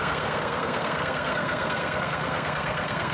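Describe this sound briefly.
Single-cylinder diesel engine of a Kubota RT140 walking tractor running steadily under load while pulling a disc plough through paddy mud.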